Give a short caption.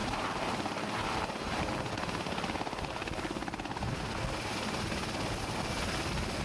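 Marine One, a Sikorsky VH-3D Sea King helicopter, running on the ground with steady rotor and turbine noise.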